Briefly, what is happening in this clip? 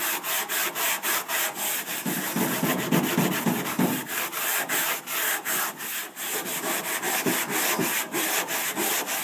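A Scotch-Brite abrasive pad, wet with diluted CLR, scrubbed back and forth against a painted steel body panel in quick, even strokes, scouring off surface rust.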